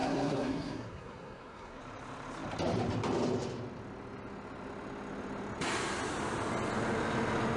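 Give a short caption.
McNeilus front-loader garbage truck dumping a steel dumpster into its hopper over the cab: a string of loud metal bangs and clatter as the container is tipped and shaken out and the trash falls in, over the truck's running engine and hydraulics.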